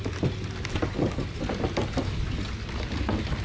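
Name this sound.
footsteps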